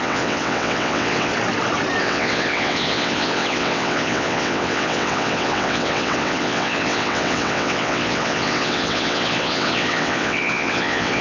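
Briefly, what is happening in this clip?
Steady hiss-like rushing noise.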